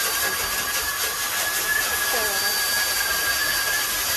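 Dog grooming blow dryer running steadily: a loud rushing hiss with a steady high-pitched motor whine.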